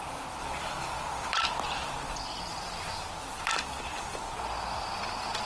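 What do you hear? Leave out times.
A softball bat striking pitched softballs in batting practice.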